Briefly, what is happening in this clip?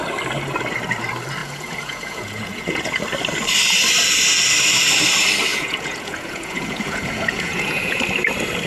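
Underwater recording of a scuba diver breathing through a regulator.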